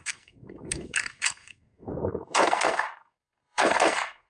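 Rifle fired in two quick double taps, the pairs a little over a second apart, with fainter clicks and knocks before the shots.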